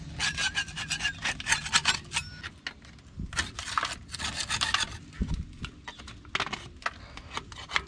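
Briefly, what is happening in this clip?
A wide metal scraper blade scraping old grease and grime off the steel front axle spindle of a 1962 Ford F600, in many short, irregular strokes.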